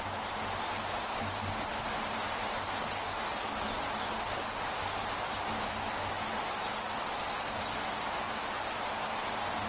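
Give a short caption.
Steady outdoor ambience of a wooded shrine ground: an even hiss with an insect chirping in short repeated pulses throughout, and a few brief high bird chirps.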